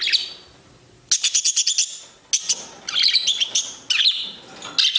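Pet parakeet chirping and chattering in quick runs of high chirps, several short bursts one after another.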